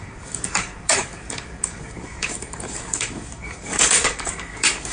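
Irregular sharp plastic clicks and taps from the visor pivot mechanism of a Steelbird SBH17 helmet, handled by fingers as the release button is turned to line up with its notch to unlock the visor. The loudest pair of clicks comes about three and a half seconds in.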